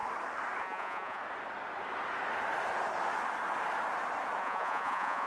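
Steady road noise from passing car traffic, an even tyre hiss that dips slightly about one and a half seconds in and then picks up again.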